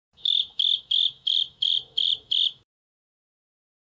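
Cricket chirping: seven short, evenly spaced chirps, about three a second, that stop about three seconds in.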